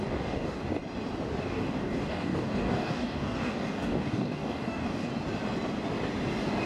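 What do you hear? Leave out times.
Freight flatcars carrying wind turbine blades rolling past at close range: a steady rumble of steel wheels on rail, with clacking over the rail joints and faint high wheel squeals now and then.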